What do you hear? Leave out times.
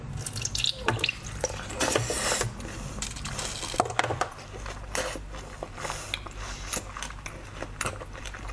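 Close-up eating sounds of jelly being bitten and chewed: wet, squishy mouthfuls with a quick run of small crunchy clicks.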